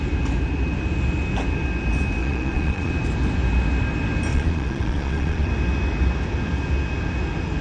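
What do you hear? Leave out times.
Boeing 747-400F freighter's four turbofan engines running at taxi power: a steady low rumble with a constant high-pitched whine.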